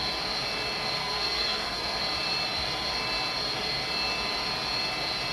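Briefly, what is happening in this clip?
Vintage Armstrong gas furnace running with its panel off: the draft inducer motor and blower run steadily with a high whine.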